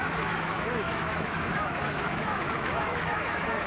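Football crowd chatter: many voices talking over one another, with no clear words.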